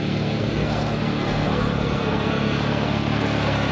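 A vehicle running steadily: a low engine hum over an even road-like noise, with no change in pitch or level.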